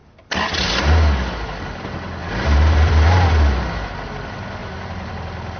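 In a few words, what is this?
car engine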